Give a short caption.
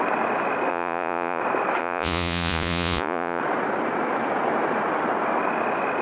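Steady static-like hiss with a faint thin high tone above it.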